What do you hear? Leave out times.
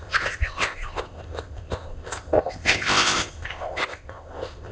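A person biting into and chewing a moulded block of frozen coloured ice, close-miked: dense crackling crunches throughout, with a few louder, sharper bites.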